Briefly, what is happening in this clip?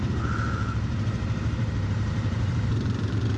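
Quad (ATV) engine running loud and steady while being ridden off-road, its note rising and falling with the throttle.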